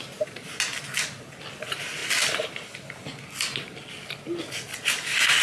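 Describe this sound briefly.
A person chewing a crisp fried vegetable spring roll.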